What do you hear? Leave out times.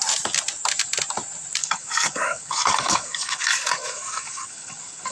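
Scattered small clicks, knocks and scrapes of wires and plastic connectors being handled on the bare metal chassis of an opened LCD TV.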